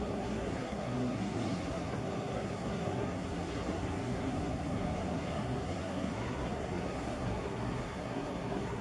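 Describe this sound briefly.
Large container ship passing close, its machinery giving a steady low rumble and hum under an even rushing noise.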